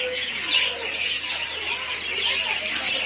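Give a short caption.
Many caged small birds chirping at once: a dense, continuous chorus of overlapping chirps and peeps with no pauses.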